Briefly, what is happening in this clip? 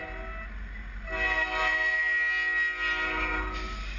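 CSX freight locomotive's air horn sounding a chord of several notes at a grade crossing: two blasts.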